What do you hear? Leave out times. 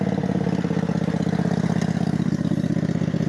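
Montgomery Ward riding mower's engine running steadily while the mower drives through flooded mud.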